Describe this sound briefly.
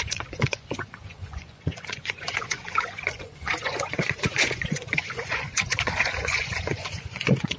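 A fishing net being hauled by hand over the side of a small outrigger boat: water drips and splashes off the net, with scattered irregular clicks and taps of the net and its floats against the hull.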